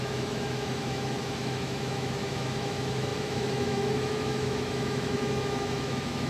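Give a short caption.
Diesel power pack of a self-propelled modular transporter running steadily while the multi-axle transporter carries a heavy crane body: a constant engine drone with a steady whine over it.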